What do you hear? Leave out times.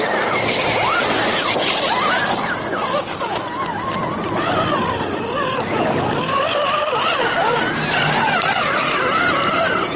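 Radio-controlled scale crawler trucks' electric motors and gear trains whining, the pitch rising and falling as the throttle is worked while they crawl through mud.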